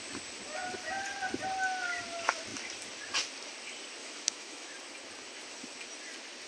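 A rooster crowing once, faint, starting about half a second in and held for nearly two seconds before it drops away; a few sharp clicks follow.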